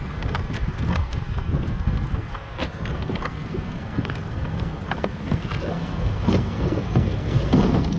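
Fishing kayak being hauled over pavement: a steady low rumble with scattered clicks and knocks, and wind on the microphone. The rumble grows heavier near the end.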